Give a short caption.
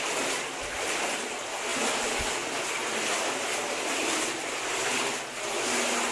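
Flowing water of a small mountain river, a steady rushing noise that swells and eases a little.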